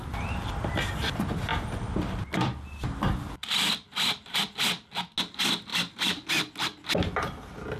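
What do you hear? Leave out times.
Workshop assembly sounds on a wooden bench: a small electric motor shifted and bolted onto a painted wooden base, with scattered knocks and rubbing.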